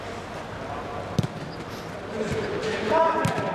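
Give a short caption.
Footballers shouting and calling to each other, with several sharp thuds of the ball being kicked and bouncing on artificial turf, echoing inside a large air-dome hall.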